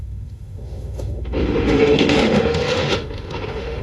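A small battery-powered toy train motor whirring as the engine runs along plastic track, for about two seconds in the middle.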